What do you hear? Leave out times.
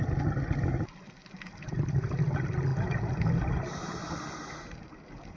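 Scuba diver breathing through a regulator underwater.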